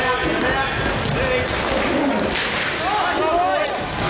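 Inline hockey game sound in an indoor rink: players and spectators shouting over a steady background din, with sharp cracks of sticks on the puck, the loudest about two and a half seconds in and just before the end.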